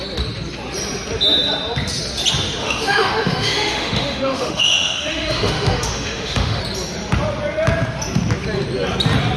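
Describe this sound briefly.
Indoor basketball game on a hardwood court: a ball dribbled in quick runs of bounces, sneakers squeaking, and players shouting, all echoing in a large gym.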